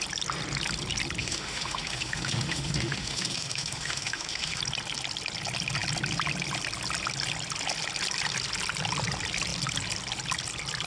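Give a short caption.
A thin trickle of spring water running off a rock into the neck of a plastic Smart Water bottle, a steady pouring and splashing as the bottle fills.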